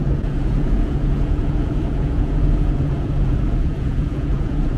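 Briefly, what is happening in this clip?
Motorboat engine running at a steady speed, a low even drone.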